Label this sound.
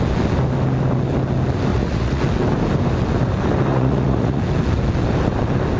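drone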